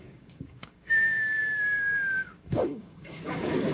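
A single clean whistle held for about a second and a half and sagging slightly in pitch, then one heavy thud as a man drops face down onto a tabletop stage.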